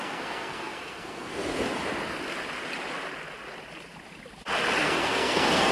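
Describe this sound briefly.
Surf breaking and washing up the sand at the shoreline, swelling and ebbing.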